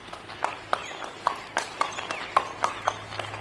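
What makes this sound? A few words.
horse hooves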